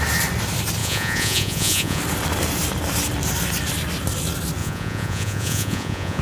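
Soft dry cement chunks crushed and rubbed between the fingers, a gritty crumbling with powder sifting down. The crunching is densest in the first couple of seconds and softer after.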